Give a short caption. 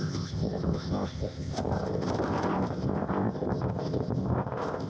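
Farm tractor's engine running steadily under load as it pulls a rear rotary tiller through dry soil.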